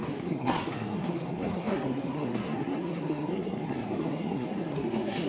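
Steady low whirring rumble of a kitchen appliance running, with a couple of faint light clicks about a half and one and a half seconds in.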